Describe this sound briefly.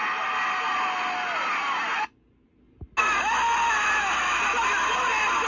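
Basketball gym crowd: many voices shouting and cheering at once, with no single voice standing out.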